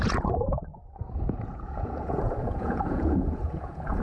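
A splash as a child jumps into a swimming pool, then muffled gurgling and bubbling heard from underwater as she sinks in the pool.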